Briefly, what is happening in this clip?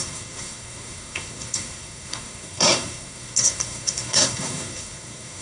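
A small plastic acrylic paint bottle handled while paint is squeezed out onto plastic wrap: scattered light taps and three sharp clicks, with a short rustle shortly before the last click.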